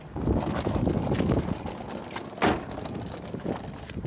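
A rough scraping clatter, then one sharp knock about two-thirds of the way through, followed by lighter clatter.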